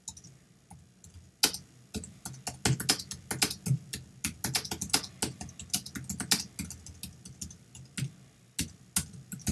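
Typing on a computer keyboard, faint: a few scattered clicks, then quick, irregular keystrokes from about one and a half seconds in.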